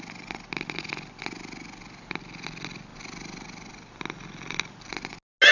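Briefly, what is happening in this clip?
A kitten purring faintly.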